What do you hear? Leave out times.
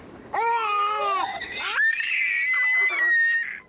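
A baby crying and fussing in short pitched wails.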